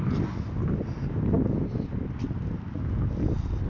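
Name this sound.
wind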